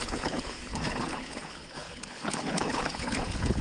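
Mountain bike riding fast down a dirt forest trail: tyres rumbling over roots and ground, with the bike clattering and rattling over the bumps. It gets louder about two and a half seconds in.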